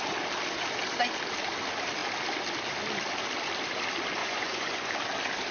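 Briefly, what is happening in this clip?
Shallow stream rushing steadily over rocks through a narrow stone-lined channel.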